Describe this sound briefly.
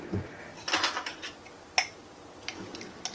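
Light kitchen handling noises as butter is fetched and brought to the pot: scattered soft taps and clicks.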